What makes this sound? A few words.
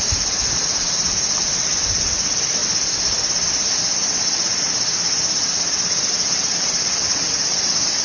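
insects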